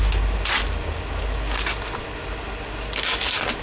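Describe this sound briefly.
Wrapping being torn and crinkled off a knife: a run of sharp crackles and clicks.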